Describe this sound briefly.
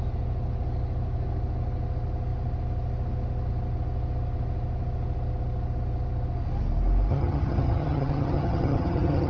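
A MAZ-203 city bus's diesel engine heard from inside the cabin, idling steadily while the bus stands still.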